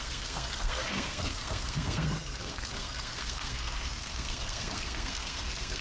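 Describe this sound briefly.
Water running and trickling steadily, with a few short knocks and thuds.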